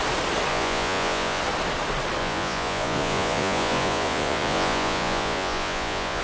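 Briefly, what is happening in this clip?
Ocean surf breaking and washing over a rocky shore.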